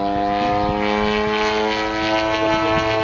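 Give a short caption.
Radio-controlled model airplane in flight, giving a steady many-toned howl that sinks slowly in pitch. The fliers put this noise down to the gap under the ailerons at their seamless hinges.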